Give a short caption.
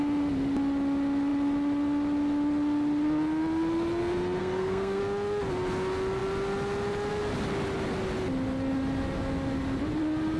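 Kawasaki ZX-10R's inline-four engine running hard at highway speed over heavy wind rush. Its pitch climbs steadily under throttle and drops back sharply a few times at gear changes.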